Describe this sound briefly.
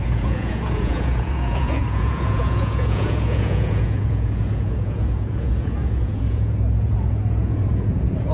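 Busy city street.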